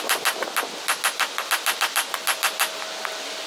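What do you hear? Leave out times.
Hand hammer striking hot wrought iron and 1084 steel on an anvil.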